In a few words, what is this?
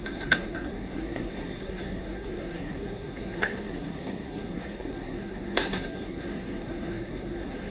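pot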